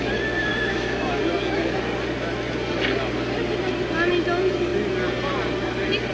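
Indistinct chatter of several people talking around the camera, no words clear, over a steady low electrical hum from the old video recording.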